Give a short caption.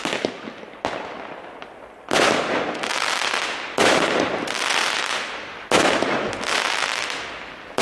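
Aerial fireworks going off.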